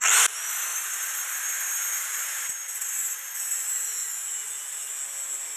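Handheld angle grinder switched on about a quarter second in with a short loud burst, then running steadily with a high whine as its disc cuts into steel.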